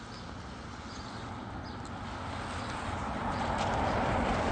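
A car approaching along a wet road, its engine and tyre noise growing steadily louder toward the end.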